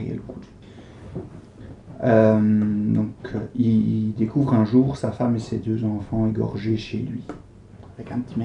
Fragment of an interview of Claude Barre, who write books. He explains why he writes detective stories.